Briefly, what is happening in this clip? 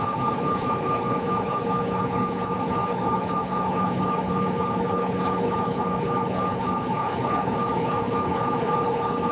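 Cabin noise of a Mitsubishi CRJ-900LR regional jet taxiing, its rear-mounted turbofans at taxi power: a steady high whine over a constant low rumble.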